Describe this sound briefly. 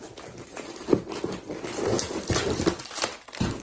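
Plastic and paper packaging rustling and crinkling as items are handled and pulled out of a cardboard box, with a few soft knocks in between.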